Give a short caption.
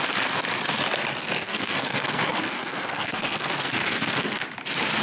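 Plastic packaging crinkling and crackling as a poly mailing bag is handled and emptied.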